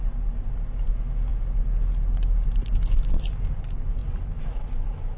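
Low, steady car rumble heard inside the cabin, with a few faint small clicks around the middle.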